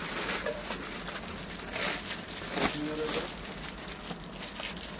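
Clear plastic garment packaging crinkling and rustling as folded kurtis are handled and pulled out, with a few louder crackles about two and three seconds in.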